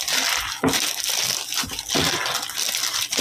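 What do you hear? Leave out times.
Clear disposable plastic glove crinkling and crackling as a hand mixes and squeezes sushi rice.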